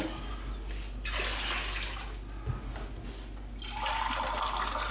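Kitchen tap running warm water into a mug, the flow thinning in the middle and running fuller again from about four seconds in.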